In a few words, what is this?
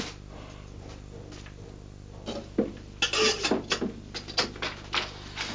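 handling noise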